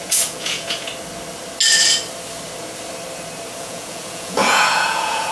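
A plastic bottle of Pepsi Blue twisted open, with a sharp hiss of escaping carbonation and a second short hiss about two seconds in. Near the end the blue cola is poured into a glass, splashing and fizzing.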